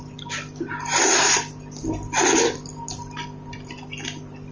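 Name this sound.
slurping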